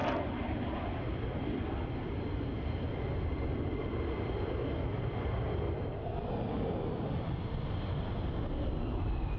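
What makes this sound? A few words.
jet engine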